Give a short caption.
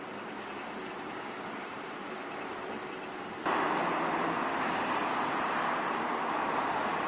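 Steady hum of road traffic.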